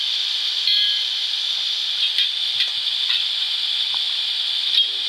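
DCC sound decoder in an N-scale Northern Pacific W3 Mikado model steam locomotive, playing a steady steam hiss through its small speaker as the engine creeps along. A short pitched puff comes about half a second in, and a few sharp clicks follow in the second half.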